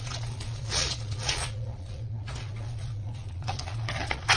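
Soft rustling and crinkling of a paper-and-plastic diamond painting kit packet being handled and slid onto a stone countertop, a few faint scattered crinkles at first and busier handling near the end, over a low steady hum.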